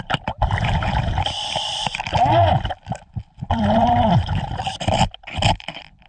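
Underwater, a metal pick clicks, taps and scrapes against bedrock as it is worked into a crevice. The hiss and gurgle of a scuba regulator's breathing is heard between the strokes.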